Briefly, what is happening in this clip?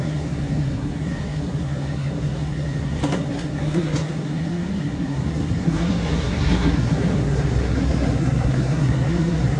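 Vehicle engine running while driving through soft beach sand, heard from inside the cab.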